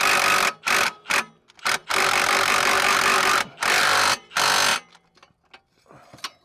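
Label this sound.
power tool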